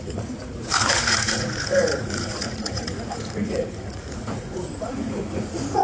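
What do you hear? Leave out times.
Low murmur of people in a room.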